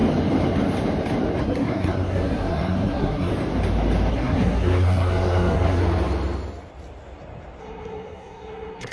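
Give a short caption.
MBTA commuter rail train, led by a single-level cab car, passing close by into a tunnel.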